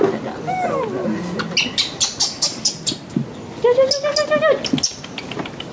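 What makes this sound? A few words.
animal squeaks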